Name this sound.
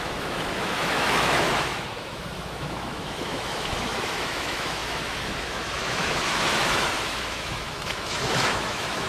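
ocean waves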